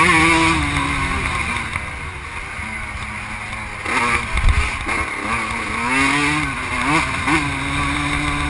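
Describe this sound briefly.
Vintage 125cc two-stroke motocross bike engine under race load, its pitch rising and falling again and again as the throttle is worked through the gears, with wind rushing over the mounted camera and a few low thumps.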